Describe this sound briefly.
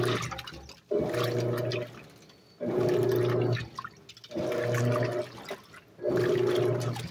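Electrolux LAC 12 top-loading washing machine agitating a load in water.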